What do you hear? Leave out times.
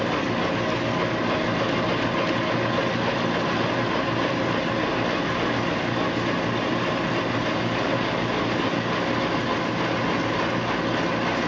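Nylon-brush onion peeling machine running: its brush rollers turn and the onions tumble and knock against one another under a water spray. The result is a steady rattling rumble with a constant hum.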